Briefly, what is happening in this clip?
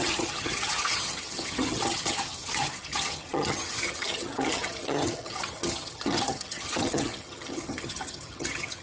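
Silicone spatula stirring and scraping chunks of pepper chicken in thick masala around a nonstick kadai, in irregular soft scrapes and knocks.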